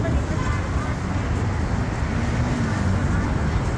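Street traffic noise with a heavy low rumble of wind on the microphone, and faint voices of passers-by in the background.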